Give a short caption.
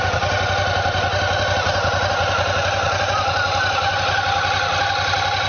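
Ducati GT1000's air-cooled 90-degree V-twin idling steadily on its original exhaust, a bit tame, heard close to the engine, with the rattle of its dry clutch under the closed clutch cover.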